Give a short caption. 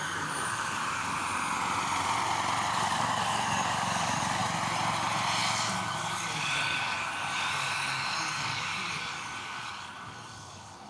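Turbine-powered radio-controlled Bell 206 JetRanger scale helicopter in flight.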